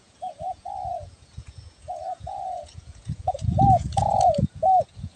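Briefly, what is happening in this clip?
Spotted dove cooing.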